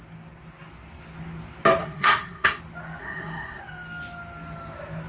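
Three sharp knocks in quick succession, then a rooster crowing in the background: one long call that falls slightly in pitch near its end.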